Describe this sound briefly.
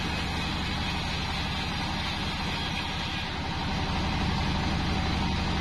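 Bandsaw mill running steadily, its blade sawing planks of Bayur wood as they are fed through.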